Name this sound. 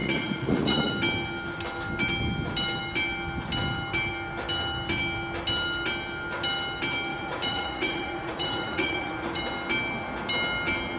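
crossing bell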